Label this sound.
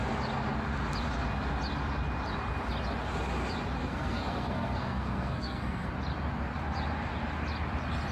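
outdoor ambience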